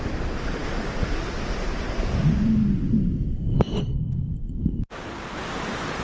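Rushing stream water with a heavy rumble of wind buffeting the body-worn camera's microphone. After an abrupt cut about four and a half seconds in, the steady, even rush of a steaming hot-spring river flowing over rocks.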